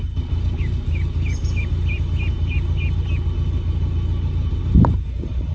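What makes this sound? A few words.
duckling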